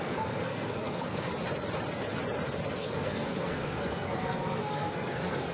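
Malkit 997 combine harvester working in the field, its engine and header machinery running at a loud, steady level as it cuts through dry crop stalks.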